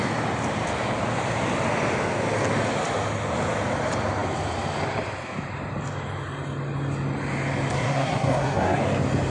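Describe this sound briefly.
A vehicle engine running steadily under a continuous rushing noise.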